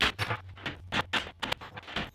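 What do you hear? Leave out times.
Metal wire pegboard hooks clicking and rattling as they are pushed into the holes of a pegboard and tools are hung on them: many irregular sharp clicks and knocks.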